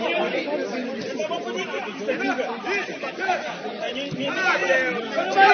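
Overlapping chatter of several voices from players and onlookers at a football match, people talking and calling out at once, growing louder near the end.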